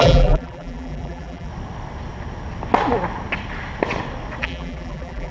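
Tennis ball being struck and bouncing on an outdoor hardcourt: one sharp pop about two and a half seconds in, then a few fainter taps about half a second apart. A short louder burst of noise at the very start cuts off abruptly.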